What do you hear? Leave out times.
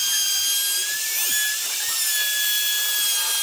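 Maktec compact trim router running with a steady high-pitched whine while its bit cuts a circular groove through wood on a pivot jig; the pitch sags briefly now and then as the bit takes load.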